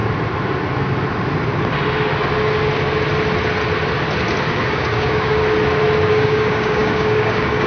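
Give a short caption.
Steady, loud mechanical running noise, typical of a vehicle running nearby.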